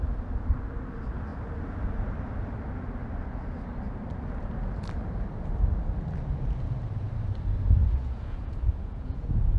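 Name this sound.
traffic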